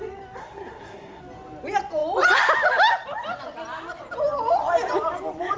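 A steady held tone for about two seconds, then a group of people bursts into loud laughter and excited exclaiming that carries on to the end.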